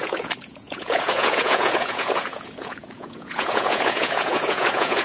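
Muddy water splashing and sloshing in a plastic basin as a hand scrubs and swishes plastic toy cars through it, in three spells with short lulls between.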